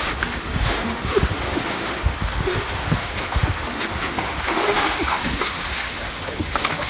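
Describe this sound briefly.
Sea water sloshing and lapping among concrete tetrapods, with irregular wind rumble on the microphone.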